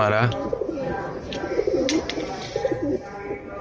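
Domestic fancy pigeons cooing in their loft: a run of low, wavering coos, one after another. A brief loud man's vocal sound comes right at the start.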